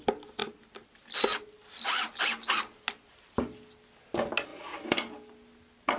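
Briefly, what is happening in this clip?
Hands fitting a steel bolt and nut into a wooden block and turning a screw with a screwdriver: irregular small metal clicks, taps and short scrapes.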